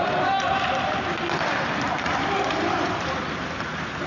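Ice hockey rink sound: spectators calling out in drawn-out voices over a steady background of rink noise, with one sharp crack about one and a half seconds in.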